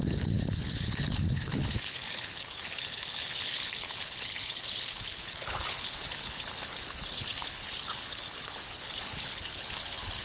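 Water splashing and sloshing in a shallow pond as legs move through it, for about the first two seconds, then a steady hiss.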